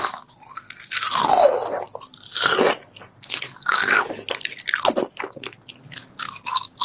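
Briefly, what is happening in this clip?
Crisp yam chips being bitten and chewed close to the microphone: a run of sharp, crackly crunches, one after another with short pauses between bites.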